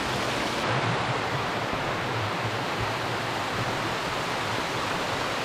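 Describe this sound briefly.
Steady rush of a small waterfall and creek cascades pouring over rock ledges.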